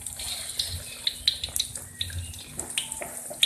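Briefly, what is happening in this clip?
Batter-coated eggplant slices deep-frying in hot oil in a wok: a steady sizzle with irregular crackles and spits as more slices are added.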